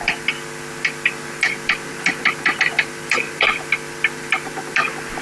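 Chalk clicking and tapping on a blackboard while a word is written in capital letters: a faint, irregular string of short, sharp ticks, about two or three a second.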